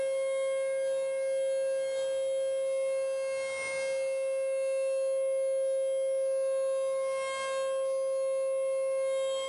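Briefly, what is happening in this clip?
American Signal T-128 rotating tornado siren sounding its steady alert tone. The tone holds one pitch with no rise or fall, and the loudness swells and fades gently as the horn turns on its rotator.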